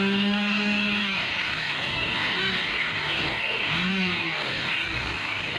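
Concrete poker vibrator running in freshly poured wet concrete: a steady hum over a constant motor hiss. Twice the hum's pitch sags and recovers as the poker is worked into the mix.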